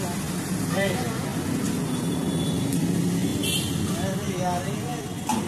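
Steady low rumble of a running motor-vehicle engine, under indistinct voices, with a few sharp metallic clinks in the second half.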